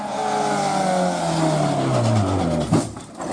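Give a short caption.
Rally car engine at high revs passing close by.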